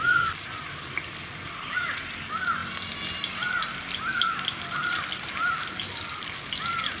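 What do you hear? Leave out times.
Masala-coated avoli (pomfret) fish pieces sizzling in hot oil on a flat iron pan.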